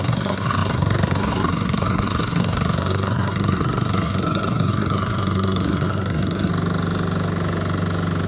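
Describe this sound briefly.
Two-wheel hand tractor's engine running steadily at an even pitch as the machine works through a flooded rice paddy.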